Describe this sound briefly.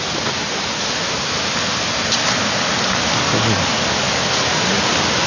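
Steady rushing water, an even noise that grows a little louder as it goes on.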